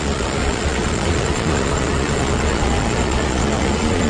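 Steady road traffic and vehicle engine noise, an even low rumble, with a low steady hum joining near the end.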